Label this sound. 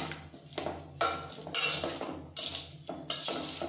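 spoon and pot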